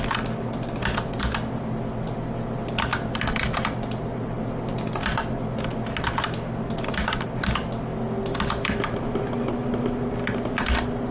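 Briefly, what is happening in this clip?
Computer keyboard keys clicking in short, irregular clusters.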